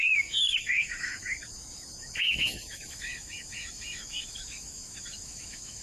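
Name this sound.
birds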